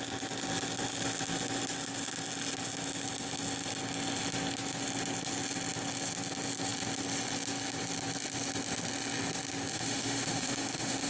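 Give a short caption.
Stick (SMAW) welding arc: a 1/8-inch 7018 electrode at about 119 amps crackles steadily and unbroken while laying a cover pass on steel pipe. A steady hum runs underneath.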